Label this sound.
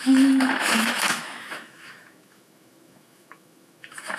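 humming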